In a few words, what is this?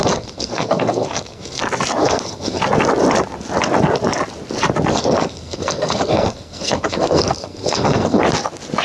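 footsteps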